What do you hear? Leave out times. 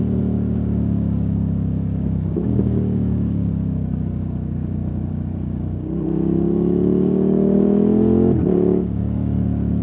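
KTM 1290 Super Adventure S V-twin running through a Wings aftermarket exhaust, heard from the rider's seat under way.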